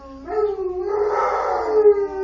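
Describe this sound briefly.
Saint Bernard howling.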